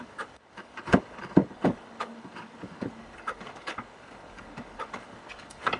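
Sharp wooden clicks and knocks of a hand chisel paring hard oak. They come as scattered single strikes with quiet gaps between, a loud cluster about half a second in and another near the end.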